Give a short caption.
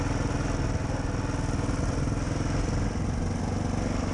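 Motorcycle engine running steadily under way.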